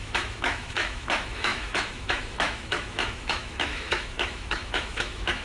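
Sharp taps repeating at an even pace, about three a second.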